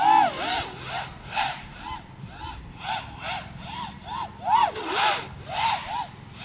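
FPV racing quadcopter's brushless motors whining in short swells about twice a second, the pitch rising and falling with each throttle punch.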